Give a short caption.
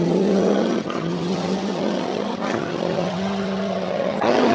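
Lancia Delta rally car's engine revving hard through a tight bend, its pitch dropping and climbing again several times as the throttle is lifted and reapplied, with tyre noise on tarmac.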